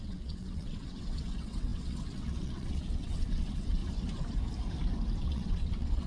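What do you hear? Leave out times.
Water running over a small ice-covered weir on a creek.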